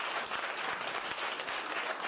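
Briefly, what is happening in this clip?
Audience applauding.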